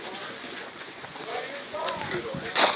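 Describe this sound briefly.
Footsteps walking at a steady pace: soft steps on concrete.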